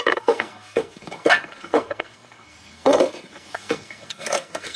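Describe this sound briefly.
Hand tools and metal parts clinking and clattering on a small petrol-engine water pump as it is taken apart.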